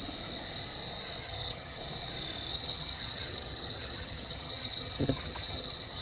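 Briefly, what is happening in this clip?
Evening insect chorus in woodland.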